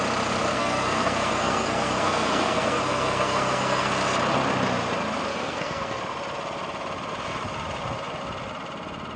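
The Honda gasoline engine of a Norwood LumberLite ML26 portable band sawmill running steadily. About four and a half seconds in, the sound changes abruptly to a quieter, steady engine hum.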